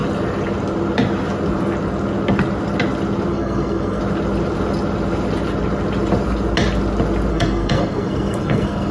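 Chicken livers simmering in adobo sauce in a frying pan, a steady bubbling, while a wooden spatula stirs and knocks against the pan in scattered sharp clicks, the sharpest about six and a half seconds in.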